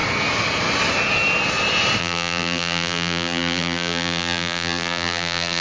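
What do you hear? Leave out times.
Boeing 757 jet engine spooling up during engine start.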